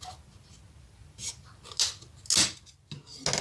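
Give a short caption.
Hands unwrapping a freshly veneered wooden dashboard rail: scattered short scrapes, rustles and clicks as wrapping and flat pieces are pulled off and laid on the wooden workbench.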